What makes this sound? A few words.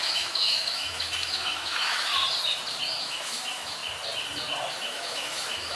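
ambience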